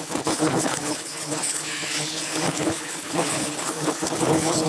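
A swarm of Trigona stingless bees buzzing loudly close to the microphone, roused by the opening of their hive, with many sharp clicks among the buzzing.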